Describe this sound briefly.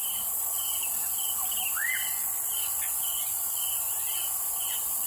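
Outdoor bush ambience.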